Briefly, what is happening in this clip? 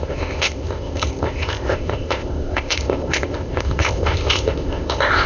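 Close-miked eating sounds: a man chewing mouthfuls of rice and mutton curry, with many sharp, wet mouth clicks and smacks at an irregular pace.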